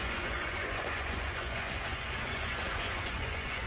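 Wire shopping cart pushed at a run, its wheels and metal basket rattling steadily over a hard store floor.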